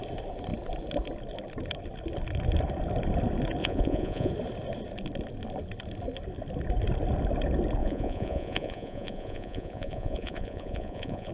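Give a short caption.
Scuba regulator breathing heard underwater.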